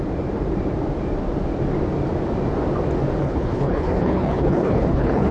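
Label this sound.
wind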